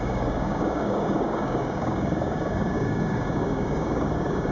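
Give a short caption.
Helicopter engine and rotor heard from inside the cabin, a steady loud drone.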